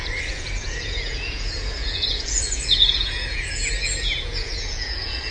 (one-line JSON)
{"title": "Dawn Chorus with Fog Horns at Sea", "latitude": "51.79", "longitude": "1.04", "altitude": "11", "timezone": "GMT+1"}